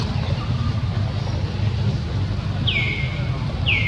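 Two high-pitched animal calls about a second apart, each sliding quickly down in pitch and then holding briefly, over a steady low hum.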